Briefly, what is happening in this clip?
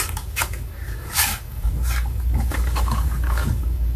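Paperboard cosmetic carton being opened and handled, with a run of faint crackles, scrapes and clicks as the tube is taken out.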